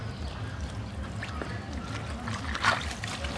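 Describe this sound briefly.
Wet mud and water squelching and dribbling as bare hands scoop and dig in a muddy hole, with a few sharp clicks.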